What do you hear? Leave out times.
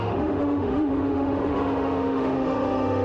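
An open-wheel modified race car's engine running hard alone on a short oval track, loud throughout. The engine note climbs and falls again and again as the car accelerates down the straights and lifts for the turns.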